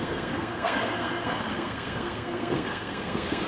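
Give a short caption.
Brewery packing-line machinery running: conveyors carrying beer cartons make a steady rattling clatter, with occasional sharper clacks.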